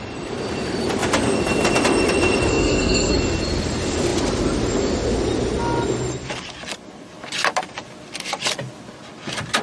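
Freight train hauled by an 82 class diesel locomotive rolling past: a steady rumble for about six and a half seconds, then quieter, with sharp clicks and knocks from the hopper wagons' wheels on the rails.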